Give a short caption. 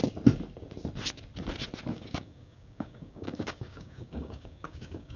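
Handling noise of a phone camera being moved about and set down: scattered rustles, scrapes and knocks.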